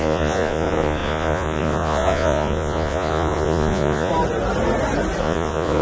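Crowd of bystanders in a street talking over one another: indistinct chatter with no single clear voice, over a steady low rumble.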